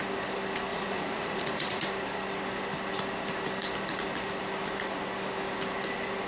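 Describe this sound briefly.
Laptop keyboard keys tapped by a small child: irregular clicks.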